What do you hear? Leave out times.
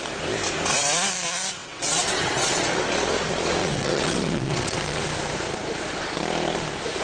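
Enduro dirt bike engines revving hard and easing off as riders pass close by one after another.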